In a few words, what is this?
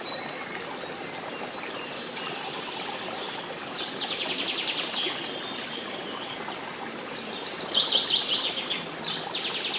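bird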